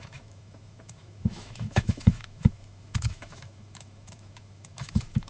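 Computer keyboard keys being typed in short bursts of a few clicks each, over a faint steady hum.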